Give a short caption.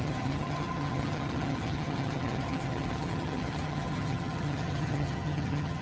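Tractor engine running steadily under load while it tows and drives a round baler through the PTO shaft as the baler picks up grass for bailage.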